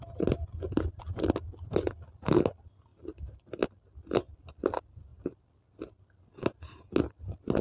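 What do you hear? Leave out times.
Close-miked chewing of baked clay.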